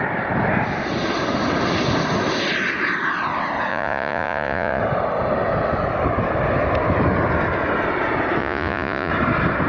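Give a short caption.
Radio-controlled model jet engines.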